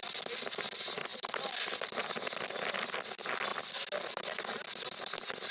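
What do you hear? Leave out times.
Steam hissing from a standing LNER Thompson B1 steam locomotive.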